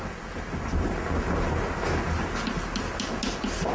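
Low rumble of room and microphone noise, with a few faint light clicks in the second half.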